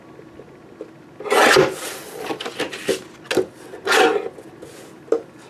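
Patterned paper sliding and rustling across a paper trimmer's bed as it is shifted into place for cutting. It comes in several short scraping bursts, the loudest about one and a half seconds in and another about four seconds in.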